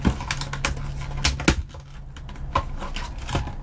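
Clear plastic packaging being opened and handled: a run of irregular crinkles and sharp clicks.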